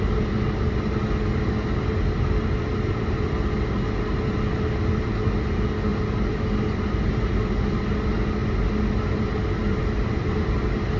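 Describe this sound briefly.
Steady drone of an airliner cabin on the ground.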